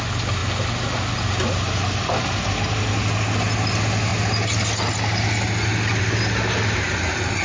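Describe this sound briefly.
Komatsu D31P bulldozer's diesel engine running steadily.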